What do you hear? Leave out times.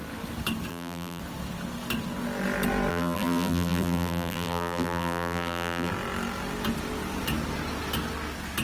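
Sweet potato balls deep-frying in a wok of hot oil, a steady sizzle.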